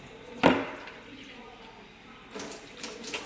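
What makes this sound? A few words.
kitchen tap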